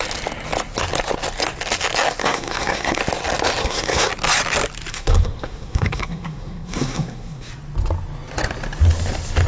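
Plastic wrapping being torn and crinkled by hand: a dense run of crackles for about five seconds, then quieter, with a few scattered knocks.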